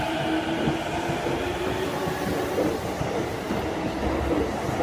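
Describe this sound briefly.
JR East E233 series electric train pulling out and accelerating past. The inverter-driven traction motors whine, rising slowly in pitch over the rumble and clatter of the wheels on the rails.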